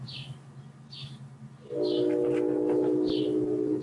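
Short high chirps repeat about once a second over a low steady hum. About halfway through, a louder steady tone with several pitches starts and is held.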